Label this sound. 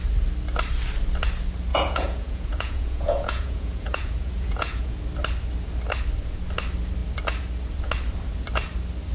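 clock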